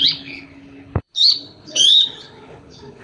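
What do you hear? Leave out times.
Juvenile Horsfield's babbler (pelanduk semak) calling.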